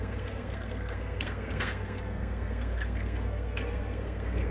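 Small clicks and crackles of a balut eggshell being cracked and picked open by hand, over a steady low hum.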